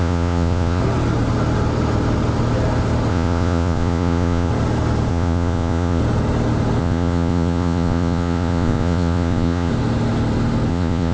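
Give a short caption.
Cessna 172's piston engine and propeller droning steadily in flight, heard from inside the cabin as a constant low hum with no change in pitch.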